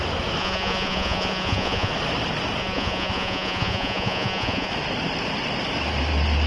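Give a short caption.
Shallow river rapids rushing and splashing over boulders in a steady wash of water noise.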